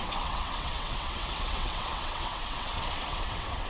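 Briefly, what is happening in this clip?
Car driving on a wet road in the rain: a steady hiss of tyres and rain over a low road and engine rumble.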